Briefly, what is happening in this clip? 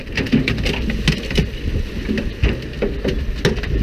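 A barracuda splashing and knocking as it is swung aboard and thrashes in the boat's fish well: many short, irregular splashes and knocks over a steady low rumble.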